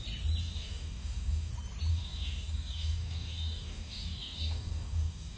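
Birds chirping in quick runs of short falling chirps over a steady high-pitched hiss and a pulsing low rumble.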